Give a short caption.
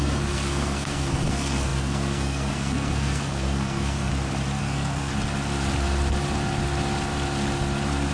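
A motorboat's engine running steadily, heard from on board as a constant low drone, with wind and water noise.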